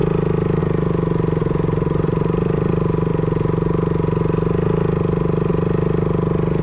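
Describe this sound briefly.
Motorcycle engine running steadily at low revs.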